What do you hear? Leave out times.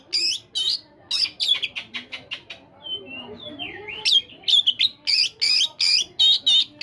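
Oriental magpie-robin singing: a fast run of sharp chirps and whistled notes.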